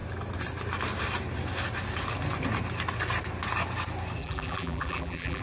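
Spoon stirring a thick paste of mashed aloe vera and honey in a small plastic tub, making faint, irregular scraping and ticking against the sides and bottom.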